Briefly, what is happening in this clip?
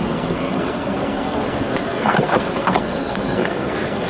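Outdoor morning background of birds calling now and then over a steady hiss.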